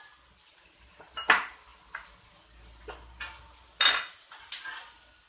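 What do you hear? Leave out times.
Metal spatula scraping and clanking against a metal wok as sliced shallots, onion, ginger and garlic sizzle in it. The clanks come at irregular intervals over a steady sizzle.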